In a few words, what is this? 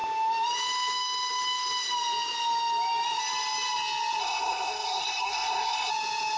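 steam locomotive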